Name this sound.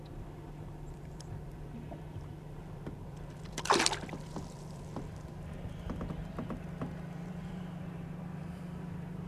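fish splash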